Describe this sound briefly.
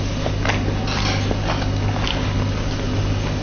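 A person chewing a mouthful of rice and chicken korma, with soft wet smacks of the mouth, over a steady low hum.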